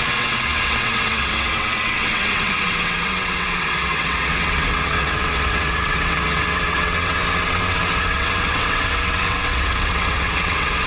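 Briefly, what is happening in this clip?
Go-kart engine heard on board, its pitch repeatedly rising and falling as the kart accelerates out of corners and slows into them.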